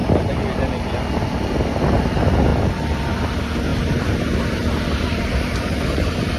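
Motorcycle riding at road speed, with wind buffeting the microphone and the engine running steadily underneath.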